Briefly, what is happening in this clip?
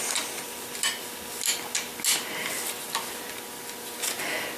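Torque wrench on a long extension tightening ARP connecting-rod bolts on a VW crankshaft to 25 lb-ft.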